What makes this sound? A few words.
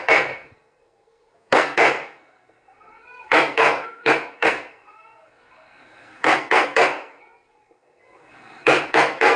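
mallet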